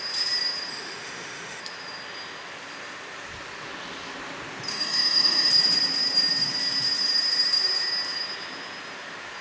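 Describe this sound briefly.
Altar bells rung at the elevation of the consecrated host, marking the consecration: two long bouts of high ringing.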